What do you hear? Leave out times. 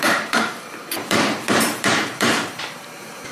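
Steel hammer striking a rusty old knife held at a bench vise, knocking the old handle off the tang. The blows come in quick runs of several sharp strikes with short pauses between, ending in a couple of single blows.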